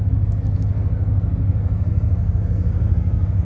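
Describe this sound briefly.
The 1978 Lincoln Town Car's 460 V8 idling with a steady low rumble.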